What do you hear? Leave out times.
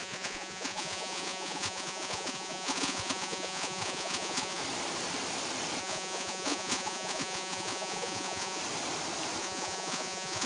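Fast mountain river rushing over rocks.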